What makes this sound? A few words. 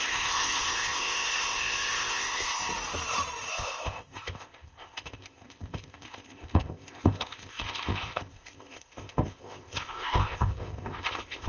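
woodwork knocking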